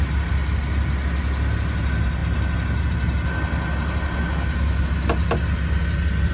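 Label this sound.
truck engine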